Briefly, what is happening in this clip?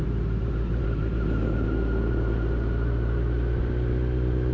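Kawasaki Z900's inline-four engine running steadily while the motorcycle rides along at low town speed.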